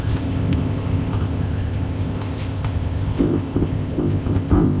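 Cabin sound of a 1999 Volvo city bus under way: a steady low engine drone and road noise, with a few light rattles and ticks from the body.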